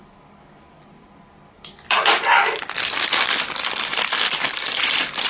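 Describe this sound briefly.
Thin clear plastic packaging crinkling and crackling as it is handled and pulled apart, in three long stretches with quiet pauses between.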